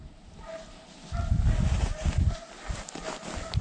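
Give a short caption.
Low, irregular thumps and rustling from a body-worn camera as a hunter moves with a rifle through grass.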